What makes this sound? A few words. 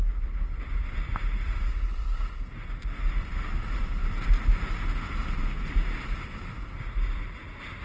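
wind noise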